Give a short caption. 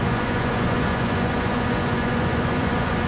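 Electric motor and propeller of an RC plane running steadily at cruising throttle, a constant whine over wind noise in flight.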